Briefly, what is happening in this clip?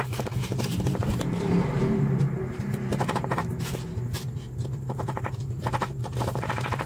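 Close-up crackling and scraping of stiff paper being bent, glued and pressed into a ring, with bursts of quick scratchy strokes from a coloured pencil against the paper. A steady low hum runs underneath.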